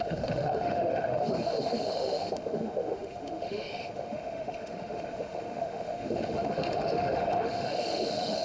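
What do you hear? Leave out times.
Underwater sound of a diver breathing out.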